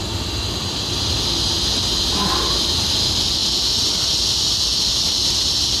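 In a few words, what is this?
insects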